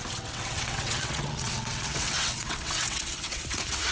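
Plastic courier bag and bubble wrap crinkling and rustling as hands pull a parcel open, with a steady low hum underneath that stops about three seconds in.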